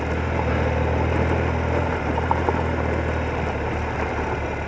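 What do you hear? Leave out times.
BMW R80RT's air-cooled flat-twin engine running at low revs as the motorcycle creeps along a gravel track, gradually getting quieter as the bike slows to a stop.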